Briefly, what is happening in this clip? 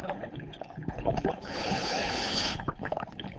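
Scuba diver breathing through a regulator underwater.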